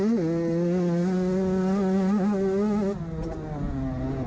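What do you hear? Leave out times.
An 85cc two-stroke motocross bike's engine, heard from on board, revving hard.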